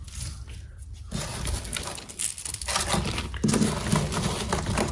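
Hands rummaging through a pile of costume jewelry. Beads, pearls and metal chains click and rattle against each other in a dense, uneven run that starts about a second in.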